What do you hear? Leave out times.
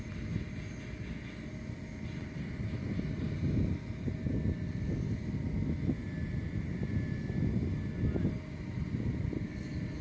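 Oil-well pumpjack (beam pump) running, heard as a low, uneven rumble with a few faint steady machine tones above it, with wind buffeting the microphone.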